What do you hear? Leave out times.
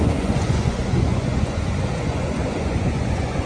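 Sea surf breaking and washing up over a concrete slipway, a steady rush of water.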